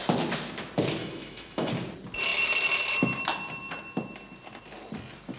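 Footsteps on a hard floor, then an electric doorbell ringing once for under a second about two seconds in, its metallic tone trailing off, followed by a single thud.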